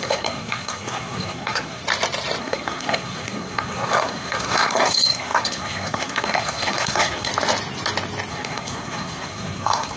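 Two cats crunching dry kibble from a plastic double bowl: irregular small crunches and clicks, with a louder burst a little after four and a half seconds in.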